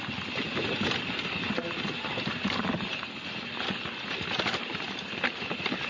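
Mountain bike riding fast down a rough, dusty dirt trail: tyres crunching over loose gravel, with a steady clatter of rapid knocks and rattles from the bike.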